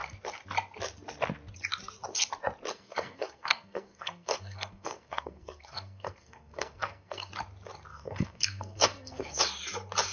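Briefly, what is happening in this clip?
Close-miked eating sounds: a man chewing and crunching mouthfuls of spicy sea snail salad and somen noodles, with rapid wet clicks throughout.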